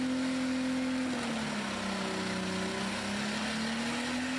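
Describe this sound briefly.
Holden VS Commodore wagon's V6 engine held at steady high revs during a burnout, rear tyres spinning.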